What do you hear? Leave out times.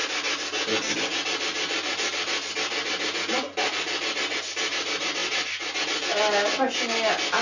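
Spirit box radio sweeping through stations: a steady, loud rush of static.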